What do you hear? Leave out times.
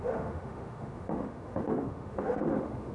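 Distant aerial fireworks bursting.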